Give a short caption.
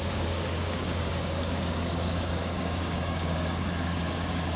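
Kubota DC-105X combine harvester's diesel engine running steadily with a deep, even hum.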